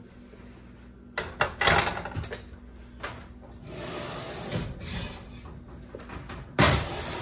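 Glass baking dishes of bread being taken out of the oven and set down on the metal coil burners of an electric stove: scattered knocks and scrapes about one and a half seconds in, and louder clunks near the end.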